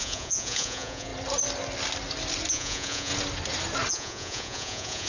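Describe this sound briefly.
Footsteps pushing through stiff pineapple plants, the leaves rustling and crackling in short sharp bursts.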